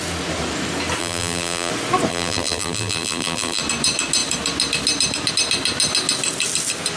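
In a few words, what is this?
hammer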